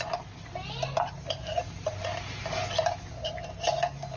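A few sharp metal clinks from a fork knocking against an opened tin can as canned mushrooms are shaken out into the pot, with voices murmuring behind.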